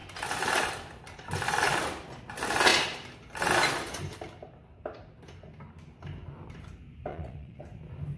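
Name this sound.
hand tool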